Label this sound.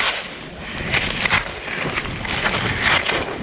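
skis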